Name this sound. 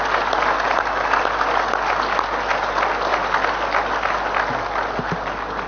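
applause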